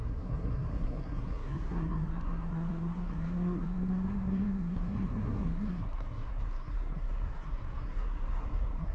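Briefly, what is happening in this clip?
BMW E46 325i's inline-six engine heard from inside the cabin, holding a steady note.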